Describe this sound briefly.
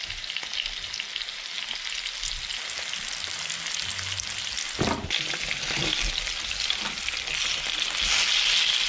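Flour-coated fish fillets shallow-frying in oil in a pan.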